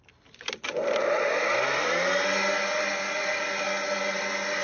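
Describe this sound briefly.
Craftsman 40V cordless electric lawn mower starting.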